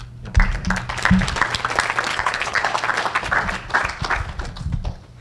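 Audience applauding, starting about half a second in and dying away about four and a half seconds in.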